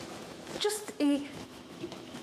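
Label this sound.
child voice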